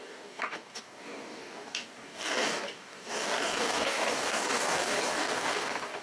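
Lima H0 model diesel locomotive running on track, its small electric motor and wheels giving a rattling, ticking run that gets louder for about three seconds from halfway through as it passes close by, after a few sharp clicks at the start. The locomotive is running fairly well on wheels that are still dirty and uncleaned.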